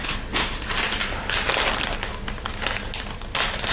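A small plastic bag of diamond-painting drills being handled and opened, with the plastic crinkling unevenly and a few sharp clicks.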